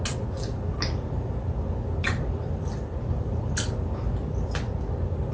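Close-up eating sounds: a handful of sharp, wet mouth smacks and squishes as meat is sucked and nibbled off a chicken bone held to the lips, over a low steady room hum.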